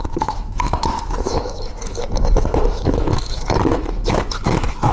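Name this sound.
ice chewing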